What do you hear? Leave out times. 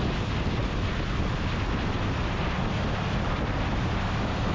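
Saen Saep canal express boat under way: its diesel engine drones steadily under loud rushing water and wind buffeting the microphone.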